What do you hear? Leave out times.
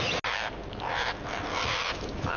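A steady, dense din with a few faint chirps.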